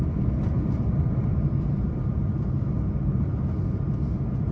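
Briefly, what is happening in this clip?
Airbus A340 cabin noise on final approach: a steady low roar of engines and airflow, with a few faint steady engine tones riding above it.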